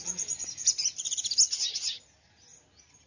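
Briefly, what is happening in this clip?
Male olive-backed sunbird (sogon) singing.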